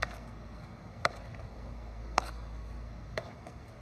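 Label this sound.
baseball glove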